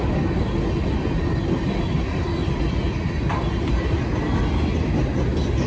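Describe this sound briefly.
Freight cars of a CSX train rolling past: tank cars and open-top cars, their steel wheels rumbling and clacking over the rail joints.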